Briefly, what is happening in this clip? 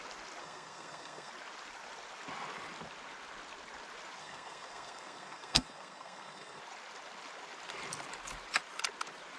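A stream running steadily. Several sharp clicks cut through it.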